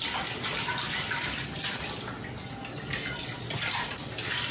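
Kitchen tap running into a stainless-steel sink, the water splashing as dishes are rinsed by hand.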